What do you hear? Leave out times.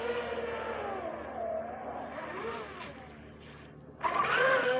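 Twin brushless motors of an electric RC racing catamaran running at high throttle with a whine whose pitch rises and falls and slowly fades.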